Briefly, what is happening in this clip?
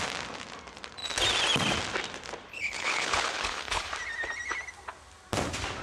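Aerial fireworks show. Sharp bangs open the display.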